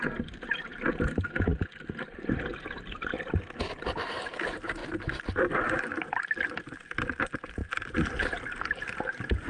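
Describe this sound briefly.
Underwater water noise heard through a GoPro's waterproof housing while swimming over a reef: a muffled rushing and sloshing, crowded with many small irregular clicks and knocks.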